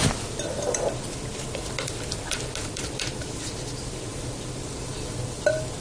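Spatula and glass mixing bowl knocking and clicking as the last of the pancake batter is scraped out: a knock just after the start, a quick run of sharp clicks about two to three seconds in, and a single clink with a short ring near the end, over a low steady hum.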